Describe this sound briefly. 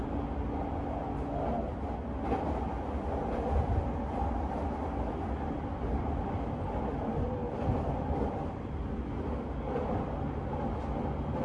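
JR E217 series electric train running at steady speed, heard from inside motor car MoHa E217-46: steady traction motor hum over the rumble of wheels on rail, with a few rail-joint knocks.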